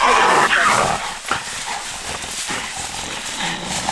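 Catch dogs and a stabbed wild hog struggling in dry leaves: a loud animal cry for about the first second, then scuffling and rustling.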